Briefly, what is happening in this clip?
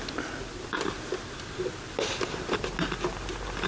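Scattered clicks and scrapes of a hand turning the tuning knob of a Zenith A-410-L solid-state FM/AM table radio.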